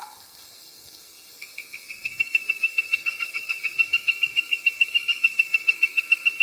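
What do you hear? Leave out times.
Northern flicker giving its long call.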